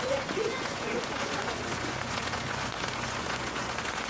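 Steady patter of rain, with faint voices in the first second.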